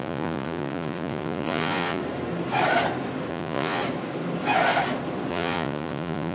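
Hitachi Seiki HT-25D CNC lathe running with a steady hum. About one and a half seconds in, five short hisses come roughly a second apart.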